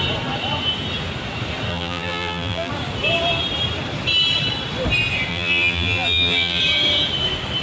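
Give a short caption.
Road traffic noise from cars queued and moving through a toll lane, with car horns sounding several times and people's voices mixed in.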